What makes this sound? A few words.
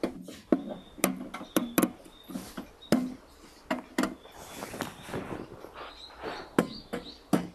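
paint can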